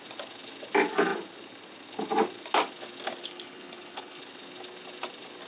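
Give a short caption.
Hands working copper wires onto a wall outlet's terminal screws.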